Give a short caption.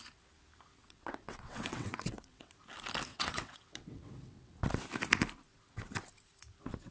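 Thin clear plastic bag crinkling and rustling in irregular bursts as a child's hands rummage through the jigsaw puzzle pieces inside it.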